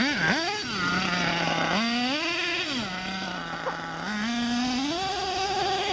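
HPI Savage X 4.6 nitro RC monster truck's small two-stroke glow engine idling, revved up and down in a few short throttle blips, then held at a higher steady pitch from about four and a half seconds in while the truck drives.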